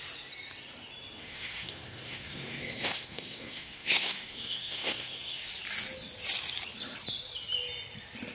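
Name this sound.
footsteps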